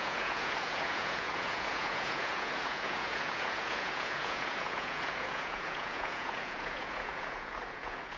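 Audience applauding: dense, steady clapping from many hands that fades off toward the end.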